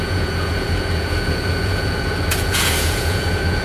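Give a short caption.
EMD SD40T-2 diesel locomotive's 16-cylinder 645 engine working steadily under load as it lugs a loaded stone train, with a strong low hum. Four short sharp noises break in, in two pairs.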